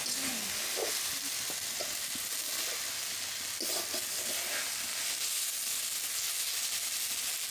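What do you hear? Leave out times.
Small fish, onion and spices sizzling in oil in an aluminium karahi while a metal spatula stirs and scrapes the pan with scattered light taps. This is the stage of frying the fish down in its spice paste.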